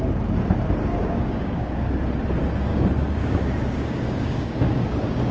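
Double-decker bus engine running as the bus turns past close by: a steady low rumble with traffic noise.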